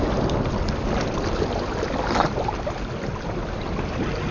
Otranto LE, Italia - quiet water
Really close recording of the sea from the rocks. SETUP was: Rode NT5 stereopair in 180° configuration (really different sounding L-R) - Rode Blimp as wind protection on tripod - Sound Devices 302 - Fostex FR2LE.
Thanks for listening to Nature =)
GiGi d-.-b